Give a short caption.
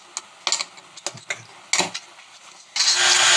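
Irregular sharp ticks and scratches of a pointed metal marking tool scoring lines on a plastic model girder bridge section against a steel ruler.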